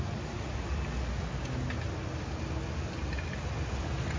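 Steady low rumble of a moving vehicle, with a few faint knocks.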